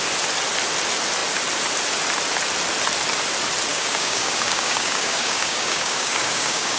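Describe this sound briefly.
Steady rain falling on wet concrete paving, an even hiss.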